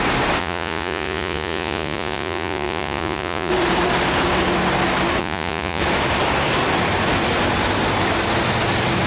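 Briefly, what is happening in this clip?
Steady road traffic noise, an even rushing hum with faint engine tones passing now and then.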